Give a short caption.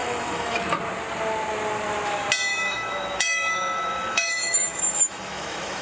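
Fire engine's siren winding down in pitch.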